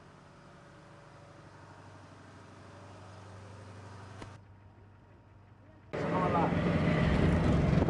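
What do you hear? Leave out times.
Piaggio auto-rickshaw's small engine running: a faint steady low hum that slowly grows.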